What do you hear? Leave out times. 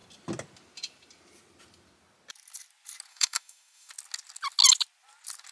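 Wire leads of a Midnite Solar SPD300 surge protector handled and pulled back through the knockout of a metal combiner box. Scattered light clicks come first.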